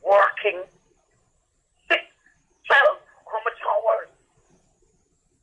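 Speech only: a caller talking over a telephone line, narrow and thin in tone.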